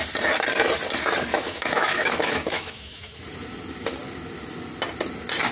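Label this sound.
frying pan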